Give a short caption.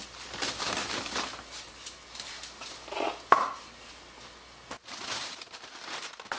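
Frozen packages of meat in plastic wrap and bags crinkling and rustling as they are handled and lifted out of a chest freezer, with scattered knocks of hard frozen packs.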